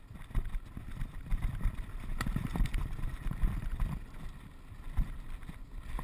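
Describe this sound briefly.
Mountain bike riding fast over a rough, stony dirt track: a low rumble of tyres and wind on the microphone, broken by frequent knocks and rattles as the bike jolts over stones.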